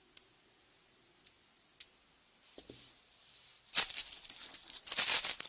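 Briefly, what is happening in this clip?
Small neodymium magnetic balls clicking as they snap together: scattered sharp single clicks.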